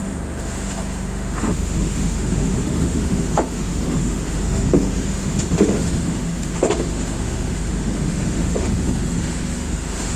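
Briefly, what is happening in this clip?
Fishing boat's engine running steadily with a low hum.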